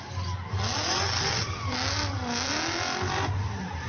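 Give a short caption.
BMW E30 drift car doing a smoky burnout and sliding, its engine revving up and down over and over while the rear tyres squeal.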